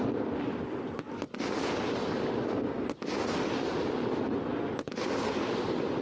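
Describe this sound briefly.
Multi-shot consumer firework cake firing.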